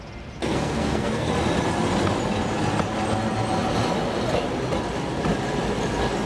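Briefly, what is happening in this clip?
Alexandria tram cars running on the rails close by: steel wheels rumbling and clattering on the track, with squealing from the wheels.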